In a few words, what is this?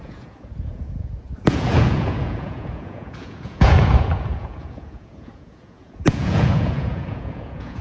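fireworks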